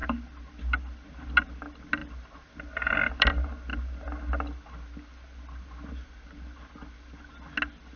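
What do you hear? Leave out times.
Water splashing and slapping against a small wooden sailing dinghy's hull as it moves under sail, with irregular sharp knocks and ticks. A steady low rumble of wind on the microphone runs underneath.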